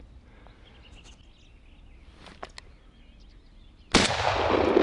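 A single shotgun shot about four seconds in, loud and sudden, followed by a long echo that fades slowly across the forest. A few faint clicks come shortly before it.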